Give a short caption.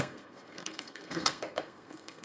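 Hands working on a laptop's LCD panel: irregular small clicks, taps and rustles of plastic, thin metal and cables being handled.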